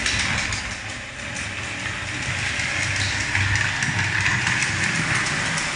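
LEGO 12V train motor carriage running steadily, a whirring hum with fast light clicking of small wheels over the plastic track. It gets louder right at the start as the train nears and then holds steady.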